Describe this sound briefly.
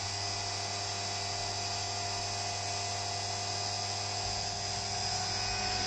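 CNC milling machine spindle spinning up to a steady high whine while the cutter machines a flat spot dry into a metal engine-case part tilted on the fifth-axis trunnion.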